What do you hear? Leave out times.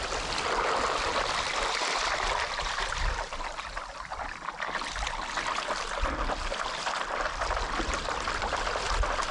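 Steady wash of water moving along a paddleboard as it glides across a lake, with irregular low wind rumble on the microphone.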